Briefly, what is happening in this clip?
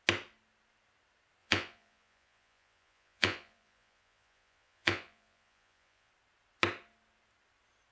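A mallet striking a leather beveling tool as it is walked along a carved line in dampened leather.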